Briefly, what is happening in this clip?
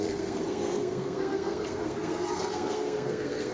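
A field of late model stock cars' V8 engines running hard around the oval.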